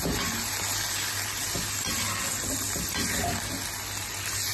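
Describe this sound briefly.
Beef liver, onion and ginger sizzling in hot oil in a wok.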